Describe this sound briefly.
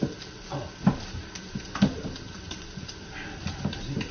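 Lemon-butter sauce bubbling in a skillet on a gas burner, with scattered knocks and clinks of kitchen utensils and dishes.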